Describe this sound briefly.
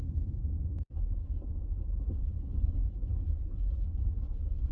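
Low rumble of a Honda Element driving, heard inside the cabin, with two brief breaks.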